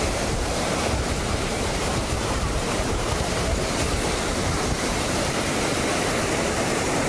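Storm surf breaking steadily on a sandy beach, a continuous rush of waves, with wind buffeting the microphone in a low rumble.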